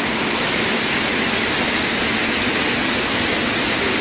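Heavy rain falling steadily on thatched roofs and a wet, puddled path: an even, unbroken hiss.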